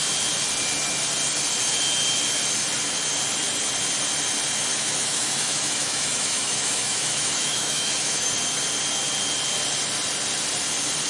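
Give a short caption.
Electric hair clippers running with a steady, even buzz while cutting short hair.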